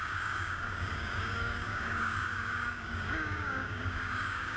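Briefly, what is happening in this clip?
Heavy wind rumble on an action-camera microphone riding at speed.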